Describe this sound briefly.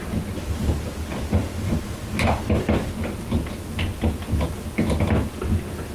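Screws being turned by hand with a screwdriver into a metal conduit clamp fitting: irregular small clicks and scrapes of metal on metal, with a few louder clicks scattered through.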